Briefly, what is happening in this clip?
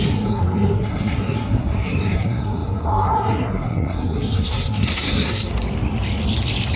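A flock of common starlings chattering and whistling while feeding in apple trees: many short high chirps and clicks.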